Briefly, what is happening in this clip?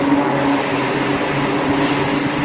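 Jet aircraft engines running on an aircraft carrier's flight deck: a loud, steady rush with a high whine.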